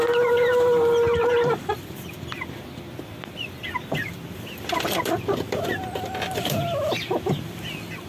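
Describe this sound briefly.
Domestic hens in a coop giving long, drawn-out calls, one after another, with shorter calls later and a few sharp clicks between. The hens are impatient to be let out of the coop.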